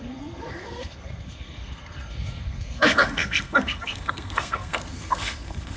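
Ducks quacking. A faint call comes early, then a quick run of short, loud quacks starts about halfway through.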